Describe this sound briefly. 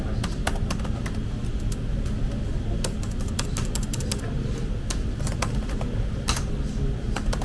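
Typing on a laptop keyboard.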